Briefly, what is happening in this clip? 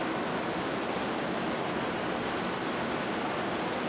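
Steady, even rushing noise of an E7 series Shinkansen standing at the platform with its systems running, unchanging throughout.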